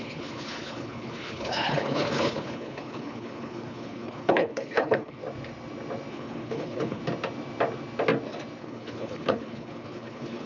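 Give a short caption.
Scattered knocks, taps and clicks.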